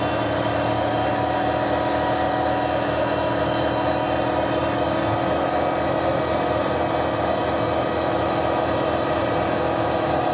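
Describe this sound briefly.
Denford Novamill CNC milling machine running steadily, its spindle driving a fine engraving cutter through a brass name plate to mill raised lettering. A constant hum with a steady tone that barely changes throughout.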